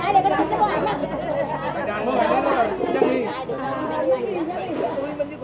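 Several people chatting over one another in Vietnamese, with laughter at the start.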